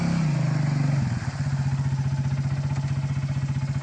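ATV engine revving briefly, then settling about a second in into a steady, evenly pulsing idle.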